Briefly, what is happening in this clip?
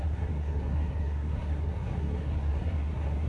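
Steady low rumble of a work truck driving at speed, heard from inside the cab: engine and road noise.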